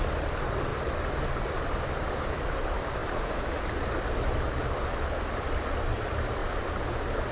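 Shallow creek water running over a rocky riffle, a steady, even wash of flowing water.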